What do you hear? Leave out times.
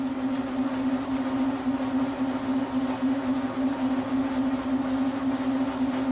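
Belt-driven wind-generator test rig running steadily at about 400 RPM: the Mann Smart Drive generator (a washing-machine-type stator in a trailer drum hub) and its drive motor give a steady hum with one strong pitched tone, under load while pumping power into the grid.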